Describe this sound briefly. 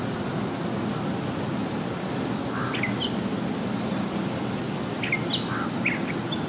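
Low steady hum of a honeybee colony on open hive frames.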